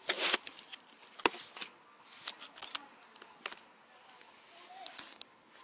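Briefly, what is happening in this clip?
Handling noise: scattered sharp clicks and taps with short bursts of rustling and scraping.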